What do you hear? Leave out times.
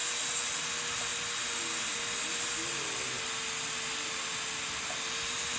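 Electric nail drill (e-file) running with a steady whine as its metal bit files gel polish off acrylic nails.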